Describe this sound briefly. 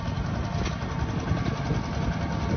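Single-cylinder diesel engines of two-wheel walking tractors running under load as they pull loaded trailers through mud.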